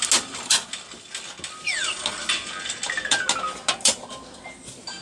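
Sharp clicks and knocks of hard plastic and metal cooler parts as a CPU cooler is worked loose and lifted off a desktop motherboard's CPU socket, with two short falling squeaks in between.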